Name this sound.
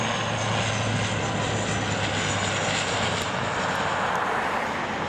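jet airliner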